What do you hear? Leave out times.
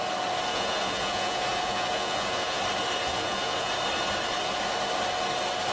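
Electric hand mixer running steadily with a whir and a whine, its beaters whipping a matcha, sugar and hot-water mixture in a glass into dalgona foam.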